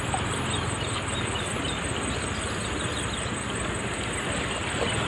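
Insects chirring steadily, a high, fast-pulsing trill, over an even background hiss.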